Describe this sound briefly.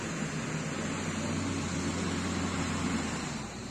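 Diesel engines of earth-moving machinery, a wheel loader and a tipper truck, running with a steady low drone over a broad rushing noise.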